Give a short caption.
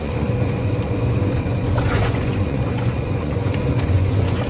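Hoovermatic twin tub washing machine running a wash: the motor hums steadily while the pulsator churns and sloshes the soapy water and clothes in the tub.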